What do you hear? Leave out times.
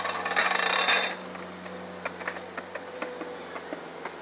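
Skateboard and kick scooter on a concrete sidewalk.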